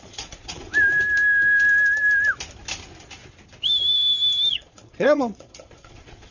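A person whistling two long, steady notes, the second higher and shorter than the first, to call racing pigeons in to the loft.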